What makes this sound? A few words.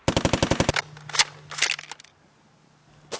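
gunfire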